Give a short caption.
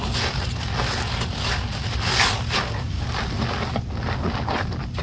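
Large yellow sponges full of foamy dish soap and baking soda being squeezed and kneaded by gloved hands.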